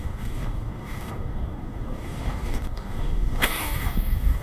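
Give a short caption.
A steady low rumble of wind and water, with a few faint clicks as a 13 Fishing baitcasting reel is handled.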